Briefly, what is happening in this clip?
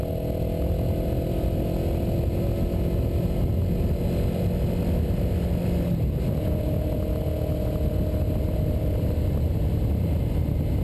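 Suzuki motorcycle's engine roar heard from on board while riding, its pitch rising and falling as the bike speeds up and slows through the bends. Steady wind rush on the microphone runs underneath.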